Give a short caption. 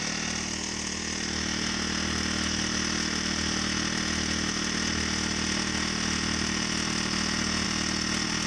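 Honda GX35 single-cylinder four-stroke engine driving a motor kayak, running steadily.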